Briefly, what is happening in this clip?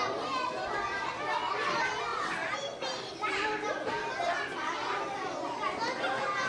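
Many young children chattering and calling out at once, a din of overlapping high voices in a large room.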